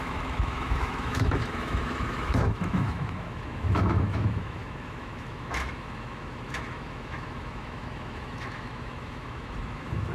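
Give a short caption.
Intermittent knocks and clattering.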